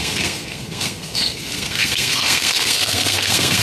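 Leaves and stems rustling and crackling as foliage is pushed aside by hand, louder in the second half.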